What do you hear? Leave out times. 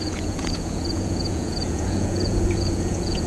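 Insects chirping in a steady, evenly repeating high pattern, with a few sharp clicks and rustles from hands working a hook out of a small pickerel.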